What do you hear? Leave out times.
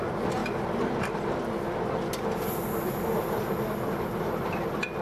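TU7A narrow-gauge diesel locomotive standing and idling with a steady hum.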